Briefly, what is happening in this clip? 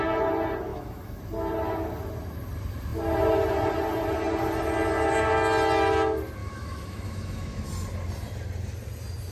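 Nathan Airchime K5LA five-chime horn on a CSX GE AC4400CW freight locomotive blowing three blasts: long, short, long. After the horn stops, the passing train rumbles and its freight cars clatter by.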